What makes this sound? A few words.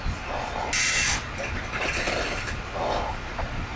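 lathe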